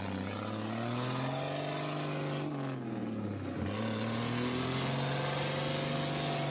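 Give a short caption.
6x6 cargo truck's engine running and being revved up and down.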